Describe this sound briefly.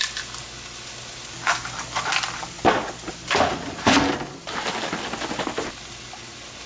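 Breakfast being cooked on an electric stove: repeated knocks and clatter of dishes, a pan and utensils, stirring, and the hiss of a frying pan.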